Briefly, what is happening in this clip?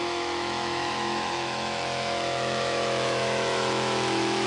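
Small-block V8 of a 4x4 pulling truck (410 cubic inch limit) running flat out at steady high revs, as in a sled pull.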